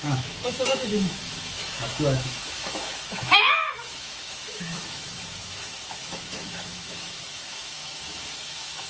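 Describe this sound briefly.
Food frying in a pan while it is stirred, a steady sizzle.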